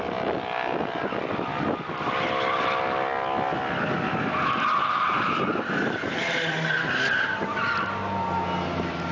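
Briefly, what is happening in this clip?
Nissan 240SX with a turbocharged KA24 engine drifting.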